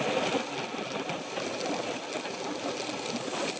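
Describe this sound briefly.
Wind rushing over the microphone of a camera on a moving road bike, mixed with tyre and road noise.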